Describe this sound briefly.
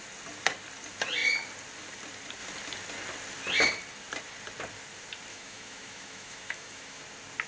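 Slotted spatula clicking and scraping against a pot while turning frying onions, with scattered light knocks and three short rising squeaks.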